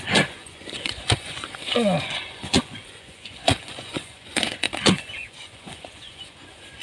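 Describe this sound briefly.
Broad-bladed hoes chopping into dry field soil.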